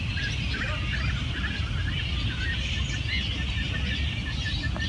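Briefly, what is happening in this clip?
Waterbirds and other birds calling around a pond: a steady chatter of many short chirps and calls, over a low rumble.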